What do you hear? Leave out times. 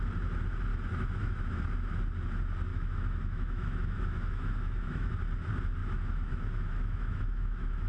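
Bushcaddy ultralight floatplane's engine and propeller running at a steady drone in flight, with air rushing past the camera mounted outside under the wing.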